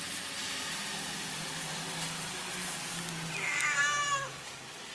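A domestic cat meows once, a single call falling in pitch, about three and a half seconds in, over a low steady hum.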